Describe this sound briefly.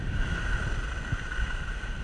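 Wind buffeting the microphone while skis hiss and scrape over groomed snow.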